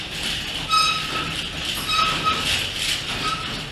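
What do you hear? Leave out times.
Garage door opening, running with a steady rattling rumble and a few short squeals.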